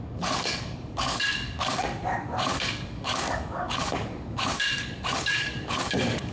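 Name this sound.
airsoft gun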